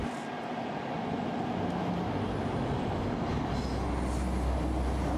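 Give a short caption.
Road traffic: a steady rush of passing vehicles.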